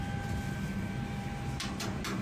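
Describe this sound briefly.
Steady low hum of the parked airliner's cabin ventilation.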